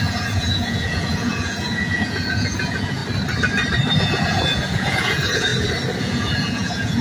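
Intermodal freight train's container well cars rolling past: a steady rumble of steel wheels on rail, with thin, high wheel squeals running over it.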